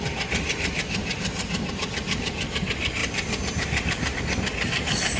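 WDM3 diesel-electric locomotive pulling a passenger train out of the station, its engine chugging in quick even beats as the coaches roll past. A brief high squeak comes about four and a half seconds in.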